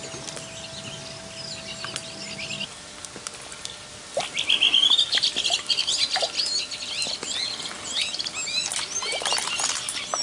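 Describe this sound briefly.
Wild birds calling.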